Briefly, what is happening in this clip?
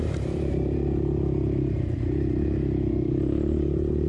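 Sport quad's single-cylinder four-stroke engine under way.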